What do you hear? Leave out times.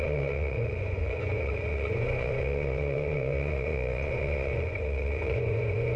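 Polaris RZR side-by-side's engine running at low driving speed.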